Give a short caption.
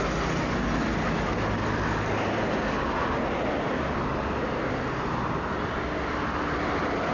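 City street traffic.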